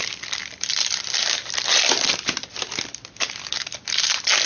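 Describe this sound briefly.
Foil wrappers of Topps Chrome baseball card packs crinkling and tearing open, with cards handled in between, in irregular bursts of rustling.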